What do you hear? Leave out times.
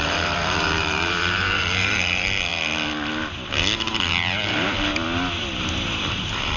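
Kawasaki KX250F four-stroke single-cylinder motocross engine, heard from on board, revving up and dropping back again and again as the bike is ridden through a dirt track's straights and corners, with brief throttle cuts.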